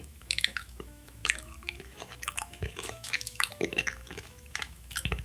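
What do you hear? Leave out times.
Close-miked chewing of crispy fried chicken.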